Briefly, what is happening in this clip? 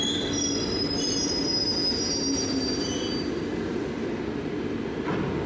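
London Underground 2009 Stock Victoria line train pulling into the platform and braking to a stop. The whine of its traction motors falls steadily in pitch as it slows, and high wheel and brake squeals come near the stop.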